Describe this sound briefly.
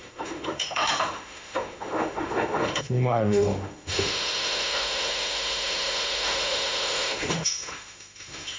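Sparse, faint clicks and knocks from a large lathe's chuck being worked with a long chuck key.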